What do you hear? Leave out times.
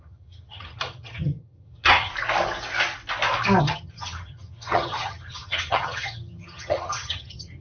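Bathwater splashing and sloshing in a large metal basin as a hand scoops and pours it over two baby monkeys.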